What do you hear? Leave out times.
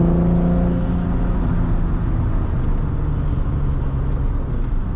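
Twin-turbocharged 2006 Nissan 350Z's VQ35DE V6 running as the car is driven at a fairly steady pace, a low engine note over road noise. The pitch stays mostly level.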